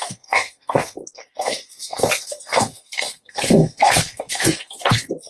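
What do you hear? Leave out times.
Yellow Labrador retriever chewing, biting and licking a block of raw beef and chicken.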